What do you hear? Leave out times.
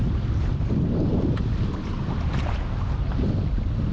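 A boat's motor running, with wind buffeting the microphone and water noise around the hull.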